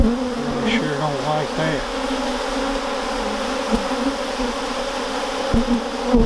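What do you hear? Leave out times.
Honeybees buzzing in a dense, steady hum over an open hive as they are brushed off a frame of queen cells, with a few short knocks now and then.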